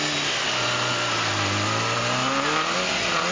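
Lifted Suzuki Jimny's engine working under load as it crawls through snow and mud. The revs dip about half a second in, then climb steadily to a higher pitch near the end, over a constant noise of the tyres churning.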